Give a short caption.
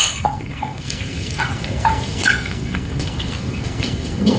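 Pet food bowl clinking as it is set into a wrought-iron bowl stand.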